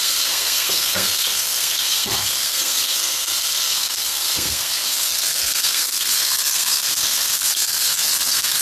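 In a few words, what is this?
frying food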